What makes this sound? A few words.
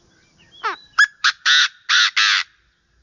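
francolin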